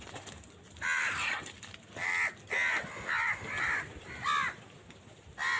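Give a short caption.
House crows cawing.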